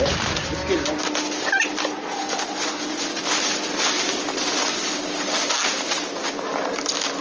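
Clear plastic stretch wrap crinkling and crackling in irregular bursts as it is pulled off a pallet of fertilizer bags and bunched up by gloved hands. A short high rising squeak comes about one and a half seconds in.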